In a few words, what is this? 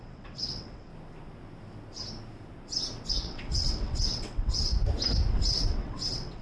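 bird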